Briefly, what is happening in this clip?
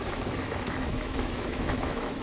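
Yeti SB150 mountain bike ridden on a dirt trail: tyres rolling and the bike rattling, with wind on the action camera's microphone.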